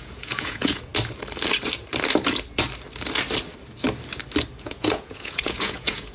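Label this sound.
slime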